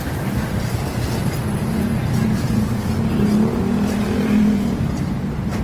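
Road traffic with a motor vehicle engine running close by, a low steady hum that swells about three to five seconds in.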